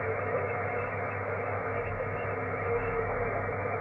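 ICOM HF transceiver receiving single-sideband: a steady, narrow hiss of band noise through the receiver's SSB filter as the operator listens on his frequency between CQ calls.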